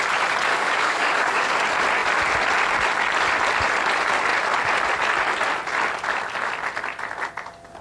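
A church congregation clapping in a long round of applause that tails off over the last second or so.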